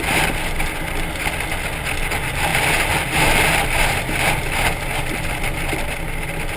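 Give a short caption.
Honda Gold Wing motorcycle towing a trailer at road speed, heard from a camera mounted on the trailer: a steady rumble of wind, tyre and engine noise.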